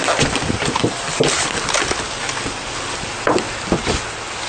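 Irregular knocks, taps and rustles from a sheriff's deputy's footsteps and duty gear, heard close on a chest-worn Axon Body 2 camera, with a sharper knock about three and a half seconds in.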